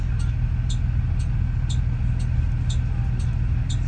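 Low steady rumble of a moving bus heard from inside the cabin, with a regular light tick about twice a second.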